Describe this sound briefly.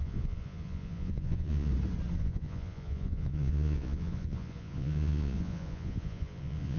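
Jeep Grand Cherokee WJ's engine revving up and dropping back again and again under load as the 4x4 crawls up out of a deep sandy rut.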